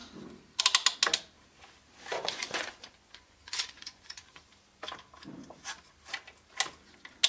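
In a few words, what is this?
drill press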